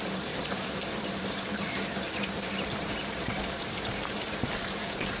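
Steady hiss with scattered faint crackles and a low steady hum underneath.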